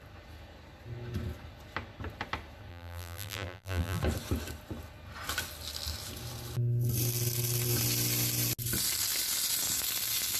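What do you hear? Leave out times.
Strips of Spam sizzling as they fry in a pan, nudged with a silicone spatula. Before that, the spatula scrapes and taps in the pan.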